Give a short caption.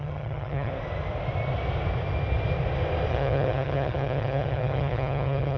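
Airbus A319-112's CFM56 turbofan engines spooling up.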